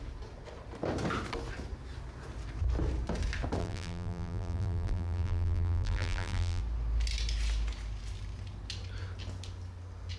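Cat scratching and shifting about in a plastic litter box of granular litter: several crunchy scratches in bursts, then a few lighter clicks near the end.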